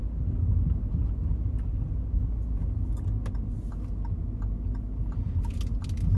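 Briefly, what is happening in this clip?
Inside a moving car: a steady low rumble of the engine and tyres on the road, with frequent small clicks and light rattles throughout.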